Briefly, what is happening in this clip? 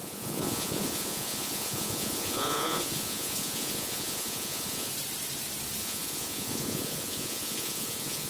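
Heavy rain pouring down steadily in a thunderstorm.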